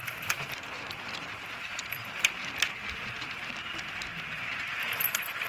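Hooves of a Kathiyawadi mare on a dirt road: a few scattered sharp clicks over a steady hiss of outdoor road noise.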